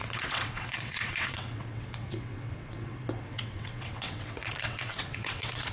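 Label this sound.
plastic bag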